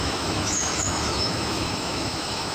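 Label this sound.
chirping animal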